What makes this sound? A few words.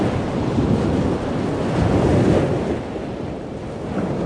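rushing water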